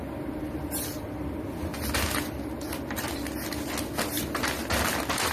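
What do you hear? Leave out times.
French bulldog puppy scrabbling about on carpet and newspaper.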